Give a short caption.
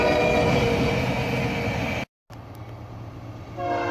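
Diesel freight locomotive horns sounding over the rumble of the train.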